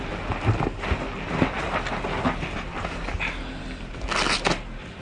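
Tactical gear and clothing rustling and boots scuffing on a gravel floor as players shift and crouch, with irregular knocks and clicks of equipment, and a short rushing noise about four seconds in.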